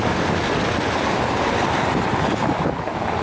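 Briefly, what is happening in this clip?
Road and traffic noise from a car driving through city streets, heard from inside the car.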